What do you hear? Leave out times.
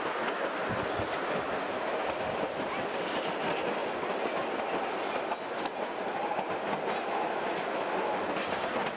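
A train running on its rails, heard from aboard: a loud, steady rolling noise of the moving train.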